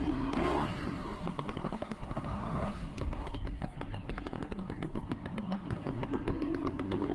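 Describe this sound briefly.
Trials motorcycle engine revving in repeated short throttle blips, its pitch rising and falling, with some clatter as it climbs over rocks.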